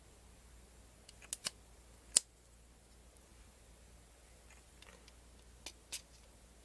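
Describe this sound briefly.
LEGO Technic plastic parts being handled and pressed together: irregular sharp clicks as pins and connectors snap into place.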